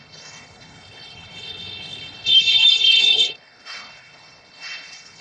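A loud, high-pitched horn-like tone with many overtones, held for about a second about two and a half seconds in, with a fainter one just before it. Short rushes of noise follow near the end.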